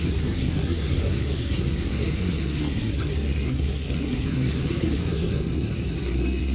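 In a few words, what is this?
airplane engine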